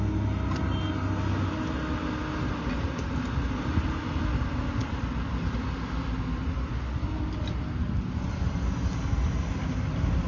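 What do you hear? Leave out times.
Heavy diesel engines running as a Hyundai tracked excavator loads mud into a Tata tipper truck. The engine note rises and falls in pitch as the excavator works under hydraulic load.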